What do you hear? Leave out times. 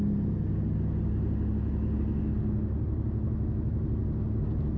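A heavy truck's engine running inside the cab, a deep steady rumble with a whine that rises a little as it pulls ahead.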